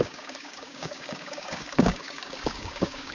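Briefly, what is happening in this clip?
Footsteps knocking and scuffing on slippery rock and leaf litter, several separate steps, over a faint steady wash of running creek water.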